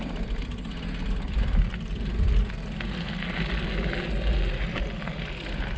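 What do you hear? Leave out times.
A mountain bike rolling along a gravel forest trail, heard through a handlebar-mounted action camera: steady tyre and rattle noise over a heavy low rumble.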